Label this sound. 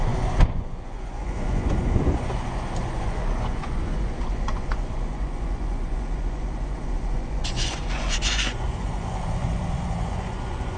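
bus engine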